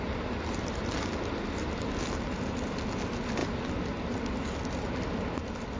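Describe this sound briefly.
Steady car cabin noise while driving: a low road and engine rumble under the air conditioning blowing, a harsh noise the driver blames on the air conditioner. A few faint ticks sound through it.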